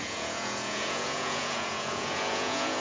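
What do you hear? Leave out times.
Two drag-racing cars launching off the starting line and accelerating hard down the strip.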